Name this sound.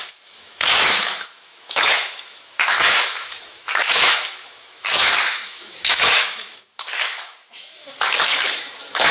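hand claps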